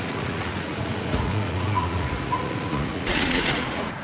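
Supermarket checkout sounds: a steady low hum with two short beeps about two seconds in, then a brief burst of rattling noise near the end.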